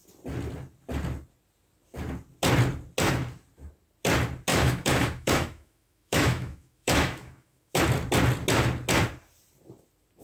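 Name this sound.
knocking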